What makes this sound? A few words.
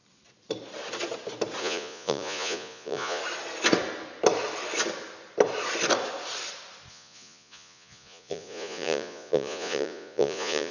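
block plane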